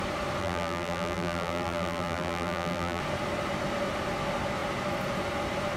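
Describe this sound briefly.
Steady motor hum with several constant tones, unchanging throughout.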